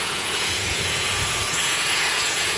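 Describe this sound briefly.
Dyson V15 Detect cordless stick vacuum running with its crevice tool, sucking along the edge of a carpet: a loud, steady rushing hiss of motor and airflow with a faint high whine.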